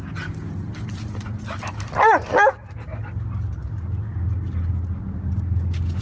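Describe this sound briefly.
Dog barking.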